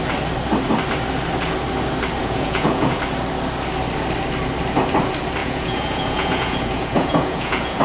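Diesel express railcar rolling slowly over rail joints and points, heard from the driver's cab: irregular clacks from the wheels over a steady low engine hum, with a faint high-pitched wheel squeal from about five and a half seconds in lasting just over a second.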